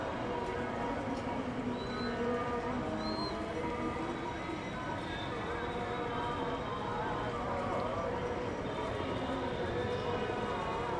Soundscapes > Urban
Loud India (Flower Please) Uttranchal India Rishikesh Swargashram
Hinduism, bells, Hindu